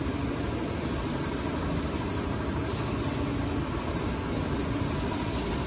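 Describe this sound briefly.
Two-deck mesh veneer dryer running: a loud, steady machine drone from its hot-air circulation fans and mesh conveyor, with a steady hum.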